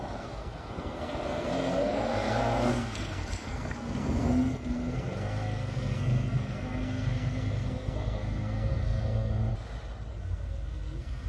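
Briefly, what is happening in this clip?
Engines of classic cars running and revving, several in turn, their pitch rising and falling as each pulls away or passes.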